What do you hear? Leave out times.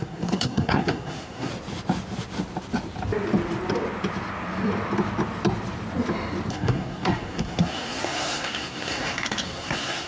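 Irregular clicks and knocks of a metal support strip being refitted under a car's glovebox opening, with hands and a tool working at its fasteners against the plastic dashboard trim.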